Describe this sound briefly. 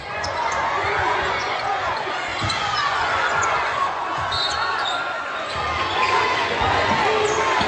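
Game sounds of a basketball game in a gym: a ball being dribbled on the floor.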